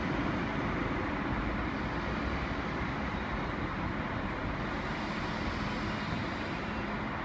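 DB Class 628 diesel multiple unit pulling away, its steady running noise slowly fading as it moves off.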